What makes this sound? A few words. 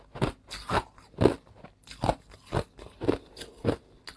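shaved ice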